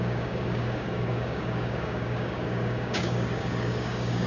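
Steady low hum of a rolled-ice-cream machine's cold plate refrigeration compressor running, with a single sharp click about three seconds in.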